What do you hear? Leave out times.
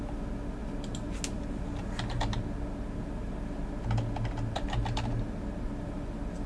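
Typing on a computer keyboard: scattered keystrokes, single and in small quick clusters, over a low steady hum.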